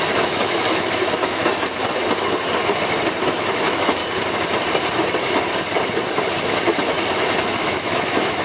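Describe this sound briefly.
Narrow-gauge diesel locomotive running along the track: steady engine and wheel-on-rail noise, heard from on board.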